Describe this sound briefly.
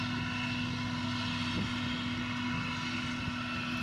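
Claas Jaguar self-propelled forage harvester chopping grass under load and blowing it through its spout into a trailer: a steady, loud engine and machine drone with several steady high whining tones over it.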